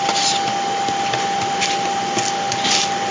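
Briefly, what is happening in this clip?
Kitchen knife slicing raw chicken breast into strips on a plastic cutting board: faint, scattered clicks and short scrapes as the blade meets the board.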